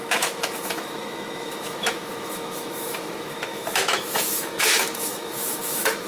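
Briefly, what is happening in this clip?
Irregular clicks, taps and clatter of hands fitting the top cover back onto a rackmount UPS battery pack, over a steady hum.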